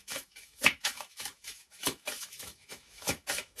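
A deck of tarot cards being shuffled by hand: a quick, irregular patter of card clicks and flaps, about four a second.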